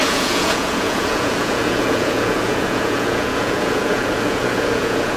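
Electric juicer motor running steadily as carrots are pressed down its feed chute with the plunger, juicing them. A brief louder burst comes right at the start.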